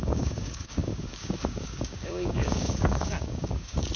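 Wind buffeting the microphone with a steady low rumble, over crackling and rustling of dry dead seedlings and roots being pulled from a plastic seedling tray.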